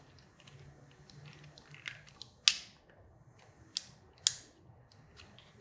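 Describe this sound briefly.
Irregular sharp clicks and taps of a small screwdriver and a plastic motorcycle handlebar switch housing being handled and pried apart, with short quiet gaps between.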